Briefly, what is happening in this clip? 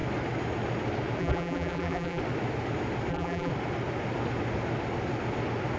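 Loud, steady drone of running heavy machinery with a strong low hum.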